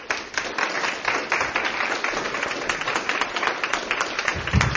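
Audience applauding: many hands clapping in a dense, even patter that starts abruptly.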